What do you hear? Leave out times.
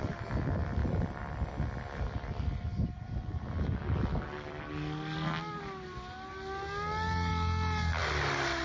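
Radio-controlled model helicopter flying.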